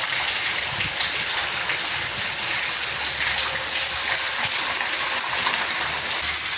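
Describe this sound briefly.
Steady rain falling on leafy shrubs, an even hiss of drops throughout.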